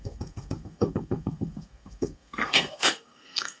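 Small felt ink pad tapped quickly and lightly against a clear acrylic stamp block, a run of faint ticks, then a few sharper knocks about three seconds in as the acrylic block is set down on the card.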